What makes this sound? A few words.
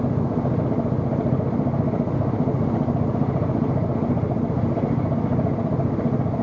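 engine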